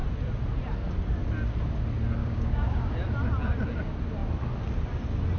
traffic in the morning time at a busy crossing downtown
soundmap international
social ambiences/ listen to the people - in & outdoor nearfield recordings
granville street corner robson